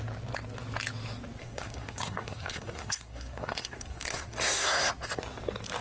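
Crisp, flaky pastry pie crackling as it is pulled apart by hand and bitten into, with one louder crunchy bite a little past the middle, then chewing.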